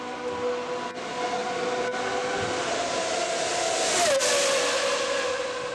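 GP2 car's Mecachrome V8 engine running at steady revs with a clear, even pitch. The pitch climbs slightly, then drops sharply about four seconds in before holding steady again.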